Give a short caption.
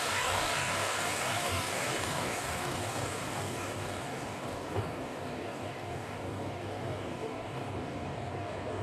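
Tomato purée sizzling as it hits hot oil and fried ginger-garlic in a kadai.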